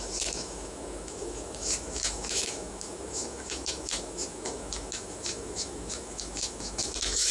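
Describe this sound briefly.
Origami paper rustling and crinkling faintly as hands fold and crease it: a scatter of small crackles.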